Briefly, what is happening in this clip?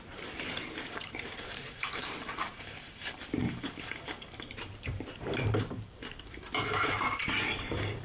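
Close-miked chewing and biting as a man eats shrimp nachos, tortilla chips crunching between the teeth in many short, sharp crackles.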